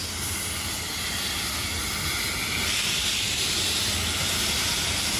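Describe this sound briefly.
NSW D59-class steam locomotive 5917 passing close by, hissing loudly as steam blasts from its open cylinder drain cocks in regular pulses.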